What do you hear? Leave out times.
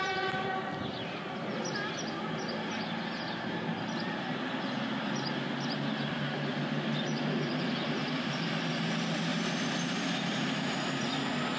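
V/Line VLocity three-car diesel multiple unit departing.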